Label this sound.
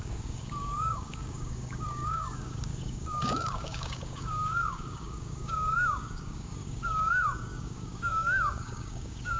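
bird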